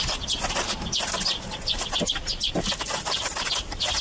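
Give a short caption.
Boiled eggs rubbed against a metal box grater on a wooden cutting board.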